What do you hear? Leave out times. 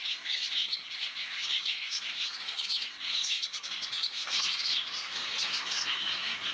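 Birds chirping continuously in a dense chorus of short calls over the steady hiss of falling rain.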